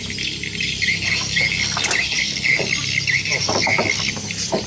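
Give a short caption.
River water splashing and sloshing as a hand works in it at the edge of a wooden raft, with irregular small splashes throughout. Insects chirp steadily behind it.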